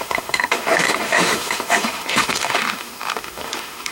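A run of irregular clicks, taps and light rattles: handling noise, with no steady machine or tone among them.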